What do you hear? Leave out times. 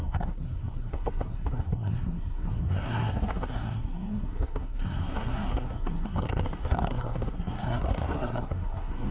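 Demolition derby vans' engines revving hard over a constant loud rumble of running engines.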